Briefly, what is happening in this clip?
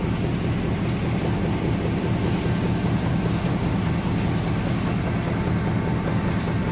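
Steady running noise of a flexo folder gluer box-making line and its conveyors: a dense rapid clatter over a low hum.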